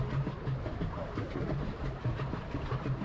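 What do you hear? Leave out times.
Pedal boat's paddle wheel churning and splashing water close by, with a steady clatter from the pedal drive as the boat is pedalled along.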